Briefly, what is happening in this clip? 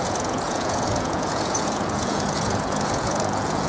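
Steady rumble of a bicycle rolling along city pavement, with wind buffeting the microphone.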